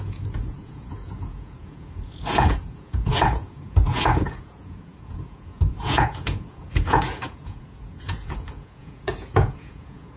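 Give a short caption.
Chef's knife slicing Korean zucchini on a wooden cutting board: the blade knocks on the board in uneven single strokes with short pauses between them.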